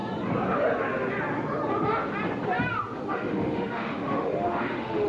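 Many children's voices talking over one another at once, a steady hubbub of chatter with no single speaker standing out.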